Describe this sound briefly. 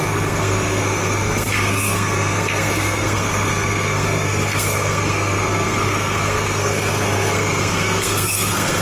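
A sharp knock.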